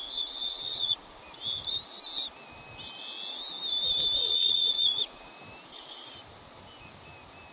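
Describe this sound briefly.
Bald eaglets giving high, thin whistled begging calls for the adult's food.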